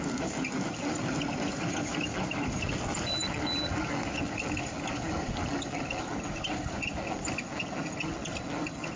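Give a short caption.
Gas engine of a giant-scale model airplane idling steadily, with a steady hum and many small ticks over it.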